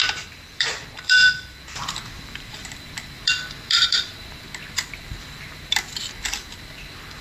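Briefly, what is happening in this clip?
Intermittent metallic clicks, clinks and scrapes of a small wrench and feeler gauge working the rocker-arm valve adjuster on a Bajaj Boxer 150's cylinder head, as the valve clearance is set.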